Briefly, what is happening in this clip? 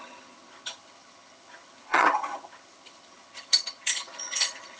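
Metal parts of a bearing press tool clinking and rattling as they are handled.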